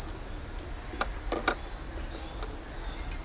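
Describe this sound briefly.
Steady, continuous high-pitched insect trilling.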